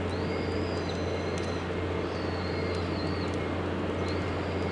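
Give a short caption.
Wood fire crackling in a stainless-steel Winnerwell Nomad View stove, with scattered sharp pops, over a steady low rumble.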